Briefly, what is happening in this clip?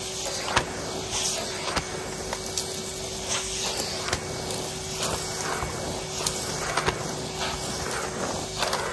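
Red Numatic cylinder vacuum cleaner running with a steady hum while its floor tool is pushed back and forth over a dirty rug, with repeated short scrapes and clicks as it picks up dirt and fluff.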